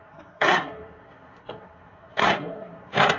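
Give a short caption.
Five sharp hammer blows at uneven intervals on a 2010 Toyota 4Runner's underbody skid plate fasteners, several leaving a brief metallic ring, as a clip or bolt is driven home.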